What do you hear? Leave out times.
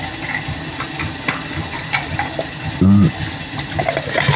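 Hotpoint Ariston front-loading washing machine drum spinning a load of wet stuffed toys in the early, slower stage of its final spin, with a faint steady hum and scattered irregular knocks and clicks.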